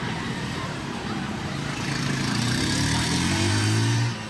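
Yamaha Exciter 135's single-cylinder four-stroke engine running, then accelerating with its pitch rising for about two seconds before the throttle is shut abruptly near the end.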